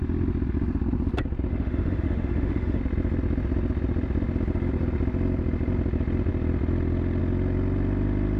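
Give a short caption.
Motorcycle engine running under way.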